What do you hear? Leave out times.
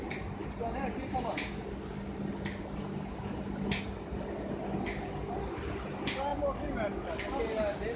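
Factory machinery running with a steady hum, and irregular clicks and knocks from the conveyor line and its handling, with people talking in the background.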